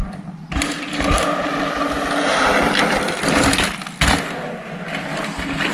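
Mountain bike riding past on a dirt trail: tyres rolling over the dirt with mechanical rattles and clicks, growing louder as it comes by about three and a half seconds in, with a sharp knock just after.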